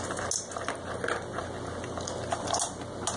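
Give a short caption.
A dog eating dog food from a stainless steel bowl: rapid clicks and clinks of food and teeth against the metal, in bursts with short pauses.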